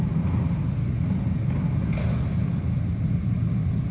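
A steady low rumble with no voice in it.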